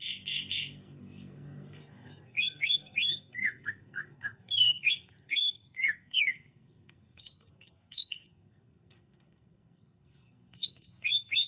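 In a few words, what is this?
leafbird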